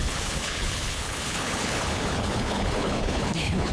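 A Mini Cooper's tyres hissing and splashing through standing water on a flooded road, mixed with wind buffeting the microphone, with a brief sharper splash near the end.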